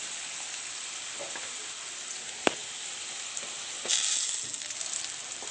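Onions, green chillies and spices sizzling in hot oil in a wide metal wok (kadai), stirred with a metal spatula. The hiss is steady, with one sharp click near the middle and a brief louder burst just after three and a half seconds in.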